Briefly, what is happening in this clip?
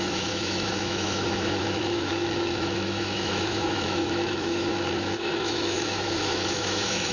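Bench grinder fitted with a wire wheel, running with a steady motor hum while a rusty steel billhook blade is pressed against it. The wire bristles scrub rust off the blade in a continuous scratchy hiss, with brief breaks when the blade lifts off the wheel.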